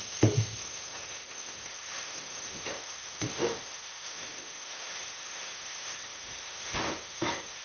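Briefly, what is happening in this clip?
Fusilli pasta sizzling in a frying pan while a spatula stirs it hard, the spatula scraping and knocking against the pan several times.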